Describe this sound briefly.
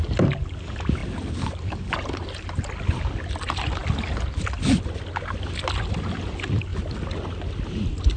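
Kayak being paddled: the paddle blades dip and splash in the water, with a few sharp knocks scattered through, over a low wind rumble on the microphone.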